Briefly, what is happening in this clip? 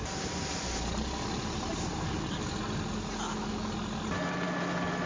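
A fishing boat's engine running steadily, with wind and water noise. The engine note and the noise level change abruptly several times.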